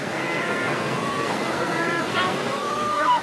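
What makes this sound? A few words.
ocean waves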